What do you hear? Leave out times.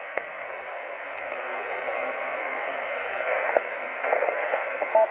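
A 10-meter FM transceiver's speaker on receive: steady radio hiss through a repeater.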